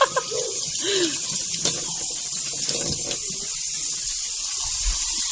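Kitchen tap running over hands being rinsed at a stainless steel sink, a steady hiss of water.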